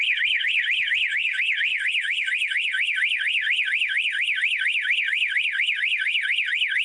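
Small red strobe siren of a photo beam alarm sounding a loud, fast up-and-down warble, about four to five sweeps a second, then cutting off suddenly at the end: the alarm set off by a hand breaking the infrared beam.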